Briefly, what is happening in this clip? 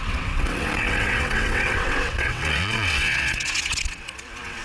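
Yamaha YZ250 two-stroke motocross engine under hard riding, its revs climbing and dropping again and again through the corners.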